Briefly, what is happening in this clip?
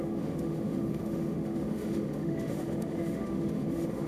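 Airbus A320 cabin noise by the wing: the jet engines idling while the aircraft taxis, heard as a loud, steady hum with a few constant tones.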